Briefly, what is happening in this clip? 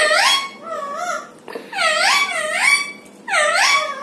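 Alexandrine parakeets calling.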